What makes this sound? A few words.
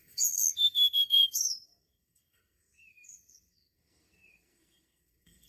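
flycatcher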